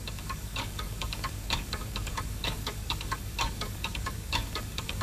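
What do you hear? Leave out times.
Wall clock ticking steadily and faintly: a quick run of small ticks.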